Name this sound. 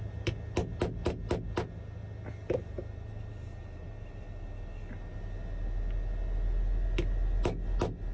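hammer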